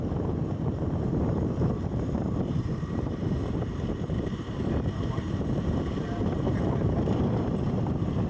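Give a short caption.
Strong wind blowing across the microphone, a loud, steady rushing noise.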